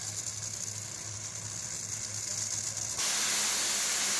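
Two Top Fuel dragsters' supercharged nitromethane V8 engines idling on the starting line with a steady low throb. About three seconds in they launch at full throttle, and the sound jumps abruptly to a much louder, rough blast of noise.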